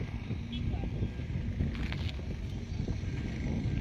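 Wind buffeting the microphone with a heavy, uneven low rumble, under indistinct voices of people talking nearby.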